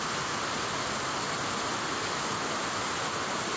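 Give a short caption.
Ondaki, the main fall of the Nunobiki Falls, thundering steadily, running high and forceful after the previous day's rain.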